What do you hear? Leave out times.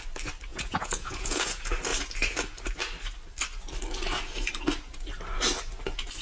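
Close-miked eating of large whole prawns: crackling of the shells being peeled, and wet chewing and crunching with many small clicks throughout.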